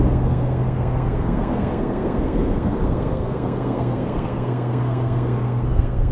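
Sea surf and wind buffeting the microphone, under a steady low engine-like hum. The hum grows briefly louder twice near the end.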